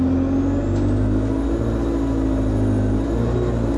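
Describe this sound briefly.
Alexander Dennis Enviro200 Dart single-decker bus heard from inside the saloon while driving: the diesel engine note steps up and down in pitch as it shifts gear, over a low road rumble.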